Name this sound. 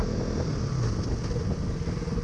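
motorcycle engine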